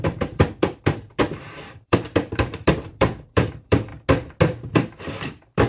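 Plastic planter pot repeatedly knocked, about three sharp knocks a second with a short pause about one and a half seconds in, to settle the granular volcanic substrate and close hollow spaces around the ficus roots.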